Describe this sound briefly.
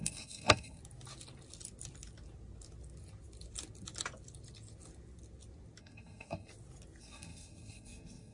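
Hands handling and pressing small craft pieces onto a plaque on a wooden table while gluing: scattered light clicks, taps and rustles.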